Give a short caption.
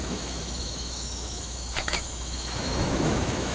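Jungle ambience of chirping insects and crickets.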